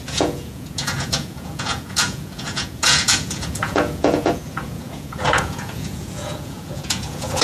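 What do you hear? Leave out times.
Sheet-metal grill lid and hinge bracket being handled and fitted on a workbench: scattered metallic clanks and rattles.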